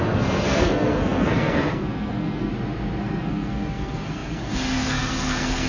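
Steady machining noise from CNC machining centres, changing abruptly at edits. About four seconds in, a steady hum sets in as a spindle mills a block under flood coolant.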